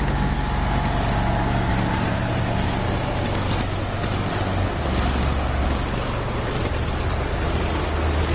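7½-inch gauge ride-on miniature trains running on their track, giving a steady low motor hum and rumble under an even noise. The low hum shifts to a different note about four and a half seconds in.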